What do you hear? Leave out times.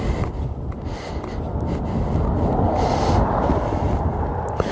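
Wind buffeting a handheld camera's microphone, with crackling handling and rustling noise.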